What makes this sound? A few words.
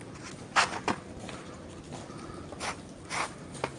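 footsteps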